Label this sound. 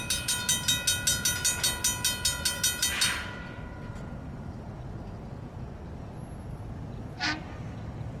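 crossing bell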